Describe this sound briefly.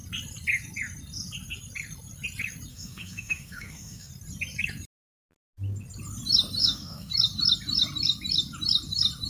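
Small birds chirping outdoors: many short, quick downward notes over a steady high insect hiss and a low rumble.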